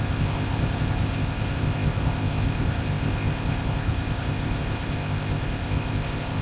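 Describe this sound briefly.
Steady low hum of an idling vehicle engine.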